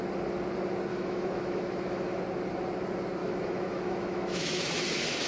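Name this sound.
train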